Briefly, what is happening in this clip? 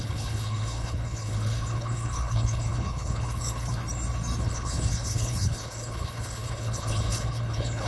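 Diesel earthmoving machinery running under load with a deep steady engine drone, overlaid with squealing and clatter.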